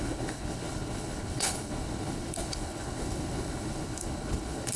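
Light metallic clicks of small switchblade parts being handled as the pin holding the blade to the handle is pulled out, with one sharper click about one and a half seconds in and a couple more near the end.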